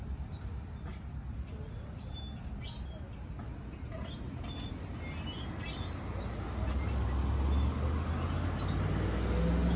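Metal swing set squeaking in short, high chirps as the swing goes back and forth: its dry chain hangers need grease. A low rumble builds in the background about two-thirds of the way through.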